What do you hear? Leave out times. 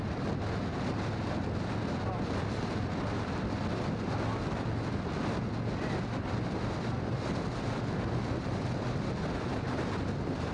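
Riding at highway speed: a steady rush of wind over the microphone with a low engine drone underneath, unchanging throughout.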